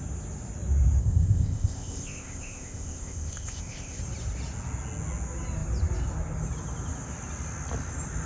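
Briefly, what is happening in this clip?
Insects keep up a steady high-pitched chorus.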